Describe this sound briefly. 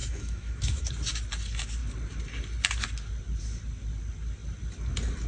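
Small paper planner stickers being peeled off a sticker sheet with metal tweezers and pressed onto a paper planner page: faint, scattered rustles and light ticks.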